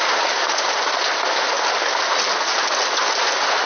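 Steady rain falling on puddled ground: an even hiss with scattered drip ticks.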